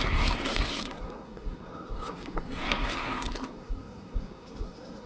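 Fishing reel working in three short spells of mechanical whirring while a hooked carp is played in.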